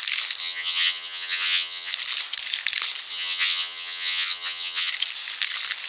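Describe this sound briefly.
Rain pattering close to the microphones.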